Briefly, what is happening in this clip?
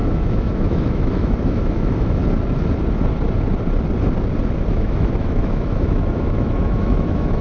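KTM Duke 250's single-cylinder engine running at a steady highway cruise, under heavy wind rush on the microphone. The engine's faint tone holds nearly level, shifting only slightly in pitch.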